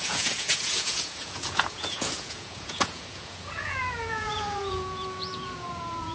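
A cat's long, drawn-out meow starting about three and a half seconds in, sliding slowly down in pitch and still going at the end. Before it, a few light clicks and rustles.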